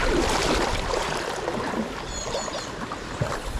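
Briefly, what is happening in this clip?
Shallow stream water running and rippling close by.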